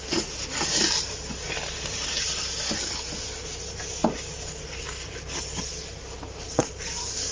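Tissue being rubbed and wiped over the inside of a pet's cage: a steady scratchy rubbing, with two sharp taps about four and a half and six and a half seconds in.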